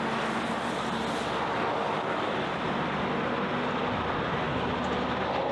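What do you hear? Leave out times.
Heavy diesel trucks with trailers passing one after another, engines and tyres loud and steady.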